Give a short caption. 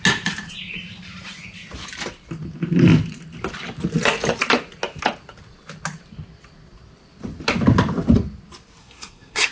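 Intermittent thunks, clicks and rustles from a heavy yellow shore-power extension cord being pulled, coiled and stowed at a truck camper's side compartment, over a faint low steady hum.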